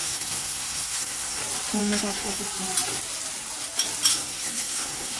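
Sliced onions and green chillies frying in hot oil in a metal wok: a steady sizzle broken by a few sharp pops and clicks.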